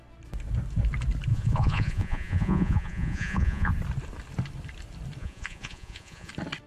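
Sea water splashing and sloshing around the camera at the surface, with a low rumble of water and wind buffeting the microphone and a few sharp knocks; it starts about half a second in and cuts off suddenly near the end.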